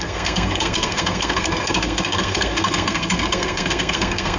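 Wire whisk beating a thin whole-wheat flour and water batter in a glass measuring cup, its wires clicking rapidly and steadily against the glass.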